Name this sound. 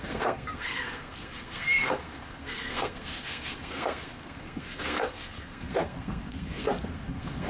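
knife chopping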